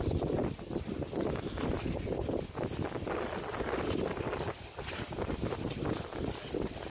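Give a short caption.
Bicycle ridden over a stone-paved street, an uneven rattling and rumble from the bike and its wheels on the paving slabs.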